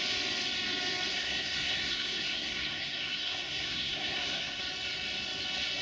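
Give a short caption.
Drone's rotors humming steadily, a whine made of several steady pitches over a hiss, holding level throughout.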